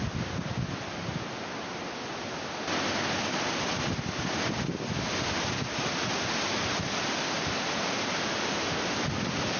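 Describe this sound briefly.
Gusty wind rushing through trees and buffeting the microphone as a steady rush.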